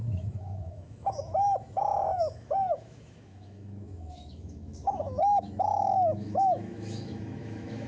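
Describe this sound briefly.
Spotted dove cooing.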